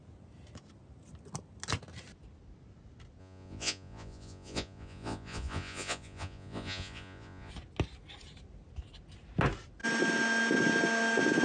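Light, scattered clicks and knocks of a hard plastic housing being handled and set against a wooden block. About ten seconds in, a steady hiss with held tones starts abruptly.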